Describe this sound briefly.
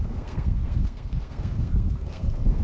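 Wind buffeting a helmet-mounted action camera's microphone on a fast mountain-bike descent, mixed with the tyres running over dirt and dry leaves and the full-suspension bike rattling and knocking over bumps and roots.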